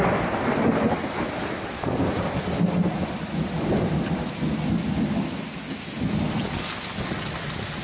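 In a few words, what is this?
thunder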